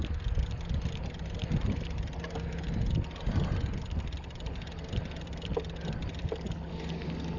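Mercury outboard motor running steadily at trolling speed, a low even hum, with wind buffeting the microphone.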